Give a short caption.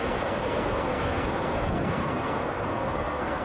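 Fast double-stack intermodal freight train passing close by: steady loud rumble and rhythmic clatter of wheels over rail joints, with a steady high-pitched wheel squeal.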